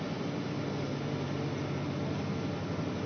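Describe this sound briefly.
Towboat's diesel engines running steadily while pushing loaded barges: a constant low drone with a steady hum, heard from inside the wheelhouse.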